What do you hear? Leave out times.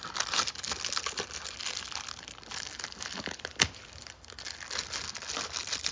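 A crinkly toy wrapper being torn open and crumpled by hand, in two long spells of crinkling, with several sharp clicks from handling the toy pieces.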